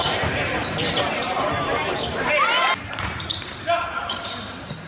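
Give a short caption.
Live basketball game sound heard from the stands in a gym: a basketball bouncing on the hardwood court amid players' and spectators' voices and shouts.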